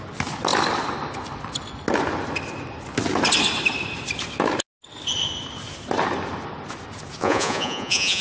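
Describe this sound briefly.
Tennis rally on a hard court.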